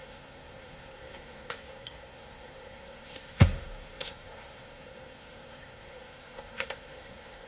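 Hands handling glass cabochons and a plastic glue bottle on a table: scattered light clicks and taps, with one louder knock about three and a half seconds in.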